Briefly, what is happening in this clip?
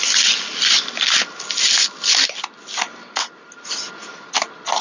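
Hands handling a microSD memory card and a small plastic action camera.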